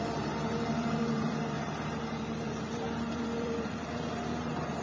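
Komatsu PC200 excavator's diesel engine running under hydraulic load as the machine swings a full bucket of fill. It makes a steady drone with a constant hum in it.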